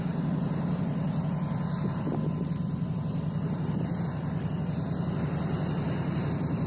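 3TE10M diesel freight locomotives approaching, their 10D100 two-stroke opposed-piston diesels running steadily under heavy load with a low drone.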